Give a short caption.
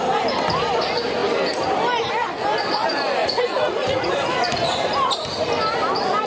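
Basketball being dribbled on a hardwood gym floor during play, under steady chatter of spectators' voices.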